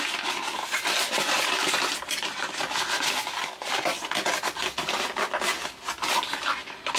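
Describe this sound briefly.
Cardboard product carton being opened and handled close to the microphone.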